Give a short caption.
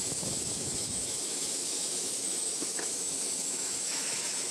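CCD agricultural colour sorting machine running: a steady, loud hiss with a strong high-pitched band.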